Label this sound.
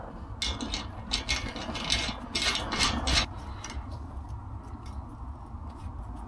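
bolt and nut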